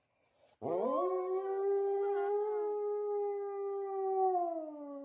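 A husky howling: after a second's pause, one long howl that swoops up, holds a steady pitch, then slides slowly down near the end.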